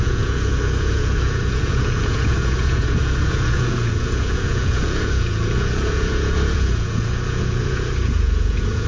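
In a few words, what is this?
ATV engine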